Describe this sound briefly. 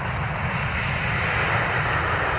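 Boeing 747-400 freighter's four jet engines on landing: a steady jet sound with a whine that slowly falls in pitch as the aircraft passes.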